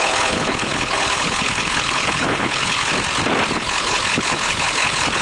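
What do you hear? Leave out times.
Diesel locomotive air horn sounding a chord of several notes at an approaching grade crossing.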